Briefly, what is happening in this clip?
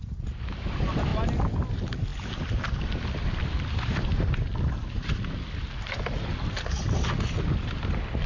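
Wind buffeting the microphone on a small open boat at sea, a steady low rumble over the sound of the sea.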